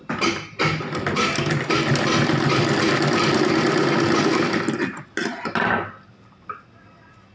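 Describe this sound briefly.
Sewing machine stitching through cloth.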